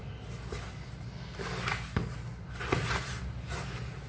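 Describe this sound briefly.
A hand kneading and squeezing soft flour dough in a large bowl: irregular squishing and rustling, with occasional knocks against the bowl.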